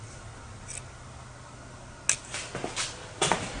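A few faint, scattered clicks from a metal scissor-type fuel line disconnect tool being handled, the loudest near the end.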